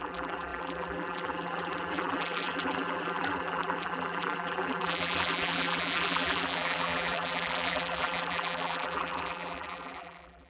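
Steady rushing of water that starts suddenly, grows a little louder about five seconds in, and fades away about ten seconds in.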